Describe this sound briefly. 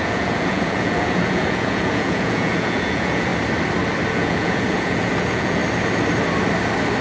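Steady rumble and hum of a railway station platform, an even noise with a low drone that does not change.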